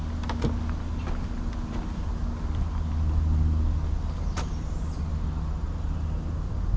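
A steady low motor hum, with a few light knocks of footsteps on wooden boardwalk planks.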